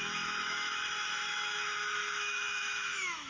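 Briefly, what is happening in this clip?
Battery-powered electric motor of a small radio-controlled boat whining as it runs.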